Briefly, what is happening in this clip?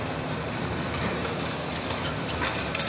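Heavy diesel engine of a high-reach demolition excavator running steadily under a constant hiss, with scattered short cracks and crunches of concrete and masonry breaking away from the building.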